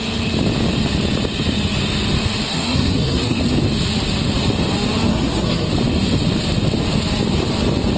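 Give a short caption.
Hexacopter's six 750Kv Turnigy NTM brushless motors and 10-inch propellers in flight, heard from the camera mounted on the craft.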